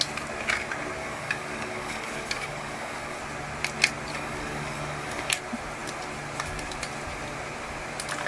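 Scattered light clicks and crinkles of a foil-and-plastic toy-surprise packet being handled and picked open by hand, over a faint steady hum. A small cluster of clicks comes about eight seconds in.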